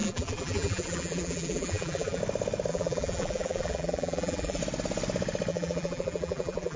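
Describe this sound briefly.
Fishing boat's engine running with a fast, even chugging pulse.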